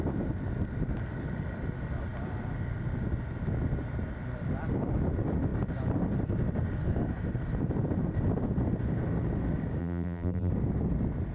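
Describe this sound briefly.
Motorcycle riding along a road: wind rushing over the microphone mixed with the engine and tyre noise, steady with small rises and dips in level.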